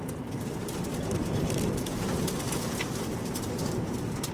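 Severe dust-storm wind, gusting near 58 mph, buffeting a vehicle and heard from inside the cabin with the windows up: a steady low rush, with scattered ticks of blown sand and grit striking the body and glass.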